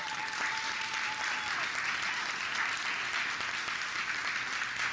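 Audience applause, a steady dense clapping, welcoming a guest speaker to the stage. A high held note sounds over the clapping for about the first two seconds.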